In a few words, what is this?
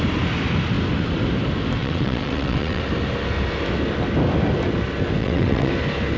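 motor scooter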